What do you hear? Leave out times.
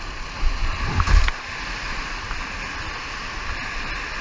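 Whitewater rapid rushing around a kayak in high water.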